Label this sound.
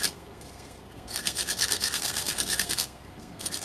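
wire brush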